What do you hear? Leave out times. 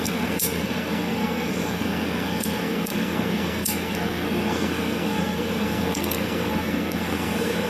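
Light, sharp clicks of the small metal parts of a Spyderco Paramilitary 2 folding knife knocking together as a handle scale is fitted by hand.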